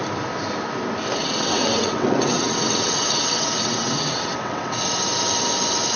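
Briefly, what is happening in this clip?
Spindle gouge cutting wood on a turning lathe.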